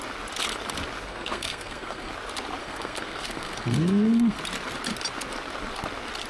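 Steady rushing of a river or stream, with scattered small clicks and taps. About three and a half seconds in comes one short hummed "mmm" that rises and falls, a sound of enjoying food.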